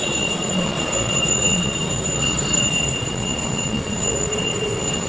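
Steady background room noise with a constant faint high-pitched whine and no distinct events.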